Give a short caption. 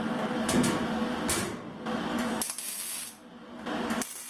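A sheet-steel hull panel being handled and fitted against a steel tube frame: scraping, rattling and knocks of thin metal.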